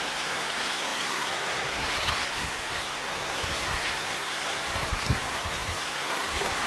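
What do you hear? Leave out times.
Incoming tide washing gently along an ice-lined shore: a steady, soft wash of water, with occasional faint low bumps on the microphone.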